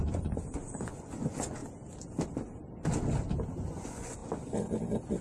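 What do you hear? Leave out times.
Forearms and hands knocking and sliding against the taped arms of a self-made Wing Chun dummy during slow drills: scattered soft thuds and a few sharper knocks, with rubbing and clothing rustle between.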